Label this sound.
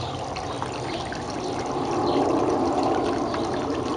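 fountain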